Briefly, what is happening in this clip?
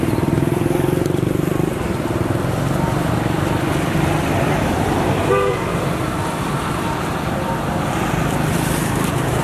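A vehicle engine running steadily.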